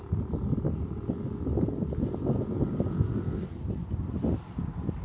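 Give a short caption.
Wind buffeting the microphone.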